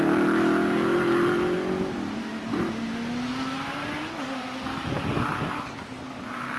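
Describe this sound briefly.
Off-road competition vehicles' engines revving hard over rough ground, the note climbing and dropping again and again through the gears.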